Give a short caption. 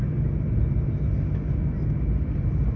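Steady low rumble of a high-speed train running, heard from inside the passenger car, with a faint steady high whine above it.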